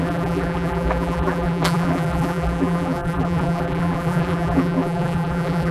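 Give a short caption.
City street ambience.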